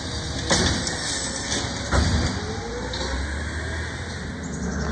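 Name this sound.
garbage truck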